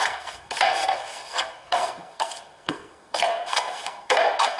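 A drywall knife scraping hot-mix joint compound out of a mud pan in a quick series of strokes, about one or two a second. The mud is already starting to set.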